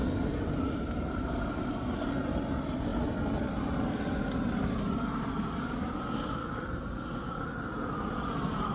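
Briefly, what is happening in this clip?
Hand-held gas torch burning with a steady rushing noise and a hollow tone that drifts slowly up and down, its flame played over the earthbag wall to burn off the plastic sacks.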